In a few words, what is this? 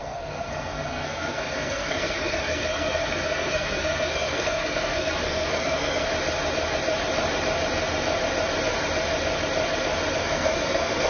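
belt grinder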